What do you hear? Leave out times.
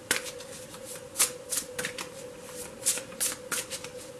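A tarot deck being shuffled by hand.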